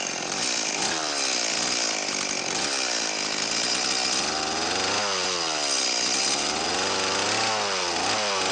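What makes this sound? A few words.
chainsaw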